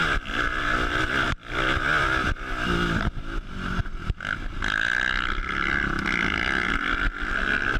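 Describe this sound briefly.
Yamaha four-stroke dirt bike engine running and revving up and down on a rough trail, heard from the handlebars, with frequent knocks and rattles from the bumps.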